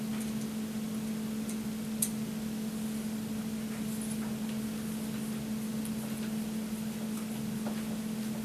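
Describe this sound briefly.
Scattered small clicks and knocks of metal angle brackets and small screws being handled and driven by hand with a Phillips screwdriver into a furniture shelf, over a steady hum.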